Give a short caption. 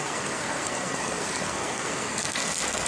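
Moong dal chilla batter sizzling on a hot skottle griddle over a gas burner.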